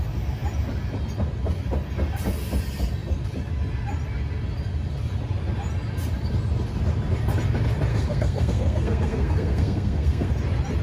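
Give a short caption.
Loaded covered hopper cars of a grain train rolling past, a steady rumble of steel wheels on the rails with clickety-clack over the joints. There are a few brief high-pitched wheel squeals.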